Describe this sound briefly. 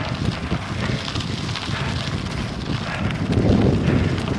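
Wind buffeting the microphone of a handlebar-mounted 360 camera, with tyres rolling and rattling over a gravel road, during a fast downhill on a cyclocross bike.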